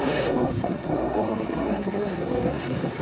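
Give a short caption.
HPI Savage XL radio-controlled monster truck's engine revving up and down over and over as it is driven over rocky sand.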